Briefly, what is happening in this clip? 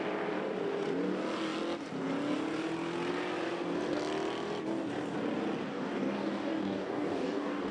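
V8 dirt-track stock car engines running at race pace, their pitch rising and falling as the cars lap the oval.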